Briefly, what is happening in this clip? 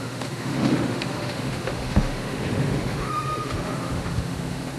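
A steady low mechanical hum under rumbling outdoor noise.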